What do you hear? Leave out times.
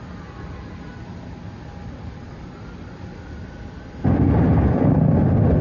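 Steady rain falling.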